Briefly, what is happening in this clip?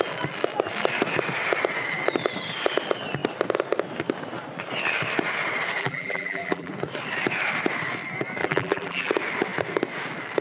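A fireworks display going off in a rapid stream of bangs and crackling, with many whistles falling in pitch, one after another, throughout.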